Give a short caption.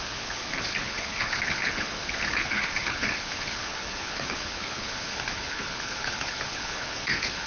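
Computer keyboard typing in short irregular bursts over a steady hiss.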